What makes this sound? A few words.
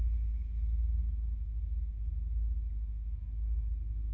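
car horn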